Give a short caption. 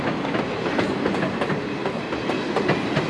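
A train passing by, its wheels clicking over the rail joints.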